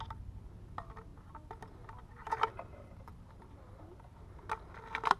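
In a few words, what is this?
climbing hardware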